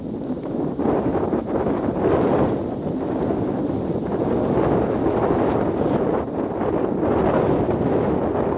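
Wind buffeting the camera's microphone: a steady low rumbling hiss that swells and fades in gusts, loudest around two and a half seconds in and again in the last two seconds.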